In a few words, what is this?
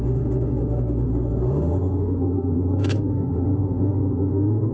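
car engine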